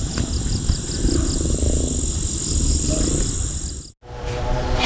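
Insect chorus, likely crickets: a steady high buzz with a row of rapid pulsing chirps above it, over a low rumble. It fades out about four seconds in, and after a brief gap scraping and tapping begin.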